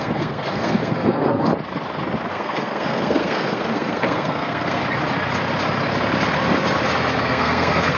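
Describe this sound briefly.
Deutz D6006 tractor's air-cooled four-cylinder diesel running at a steady idle.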